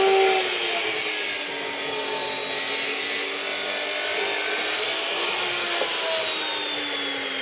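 A steady engine drone with a high whine over a broad hiss; its pitch slides slowly down and it fades over the last couple of seconds.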